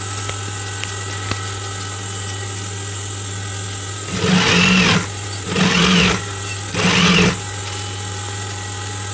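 Industrial sewing machine stitching through folded fabric in three short runs of about a second each, over a steady low hum.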